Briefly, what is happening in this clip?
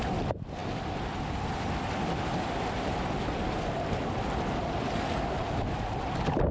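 Whitewater rapids rushing and splashing around a kayak, with waves breaking over the boat and paddle, and wind buffeting the microphone.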